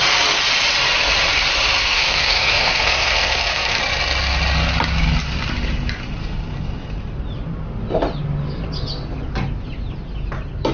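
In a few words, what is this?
power tool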